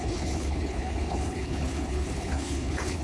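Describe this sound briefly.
Tobu 800-series electric train passing through a depot's automatic train-washing machine: rushing water spray and a steady hum.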